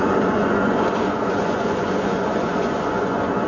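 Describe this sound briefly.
Propane burner under a crawfish boil pot running full, a steady even rushing noise.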